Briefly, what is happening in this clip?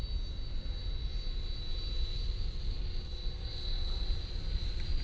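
50 mm electric ducted fan of a radio-controlled model jet in flight: a steady high-pitched whine that shifts a little in pitch, over a low wind rumble on the microphone.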